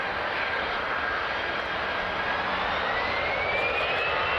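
Jet airliner engines running loud, with a high whine that rises in pitch from about halfway through.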